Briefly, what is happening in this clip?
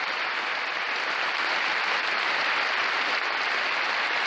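A large audience applauding.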